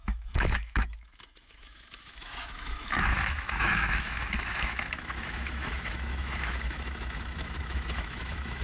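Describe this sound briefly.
Dirt bike crash: engine and wind noise.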